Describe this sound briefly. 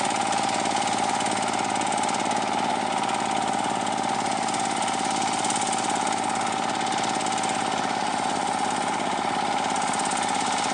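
Chinese D30 diesel engine of a cage-wheeled water-channel cutting machine running steadily as it cuts a channel through the paddy.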